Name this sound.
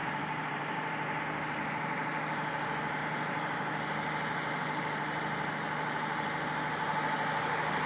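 train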